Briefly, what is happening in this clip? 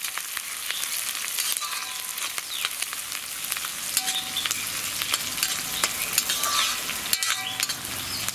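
Sliced shallots, ginger and coconut pieces sizzling and crackling in hot oil in a kadai, stirred now and then with a steel ladle that scrapes and clicks against the pan.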